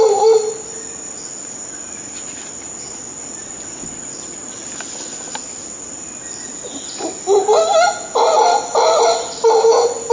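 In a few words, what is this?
howler monkey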